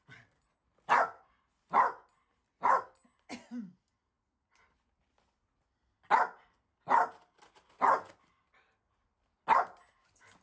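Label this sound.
dog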